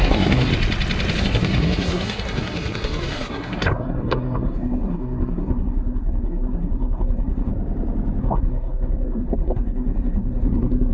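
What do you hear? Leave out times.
Wind buffeting and water sloshing against a kayak on open sea.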